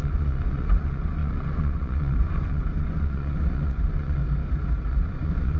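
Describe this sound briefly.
Alpi Pioneer 200 light aircraft's engine and propeller running steadily as the plane taxis, heard from under the wing with a heavy low rumble from the prop wash on the microphone.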